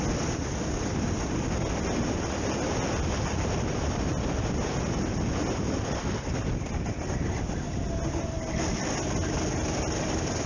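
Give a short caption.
Go-kart driven at speed, heard from a camera mounted on the kart: its engine running under steady load, mixed with heavy wind rush over the microphone.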